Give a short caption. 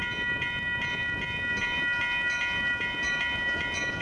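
Grade-crossing warning bell ringing steadily in rapid, even strikes over a low rumble.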